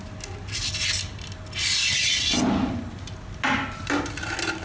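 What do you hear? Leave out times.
Finned metal light bars of a bar-style LED grow light being handled and fitted to its driver box.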